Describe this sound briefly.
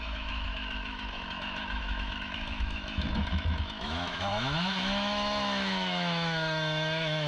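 Two-stroke Stihl chainsaw cutting through a palm trunk at full throttle, its engine note rising and falling as the chain bites.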